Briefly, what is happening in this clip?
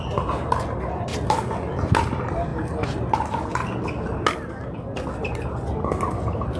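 Sharp pops of pickleball paddles striking the hard plastic ball, coming irregularly through a rally, over a background of distant voices.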